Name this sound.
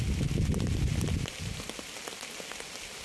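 rain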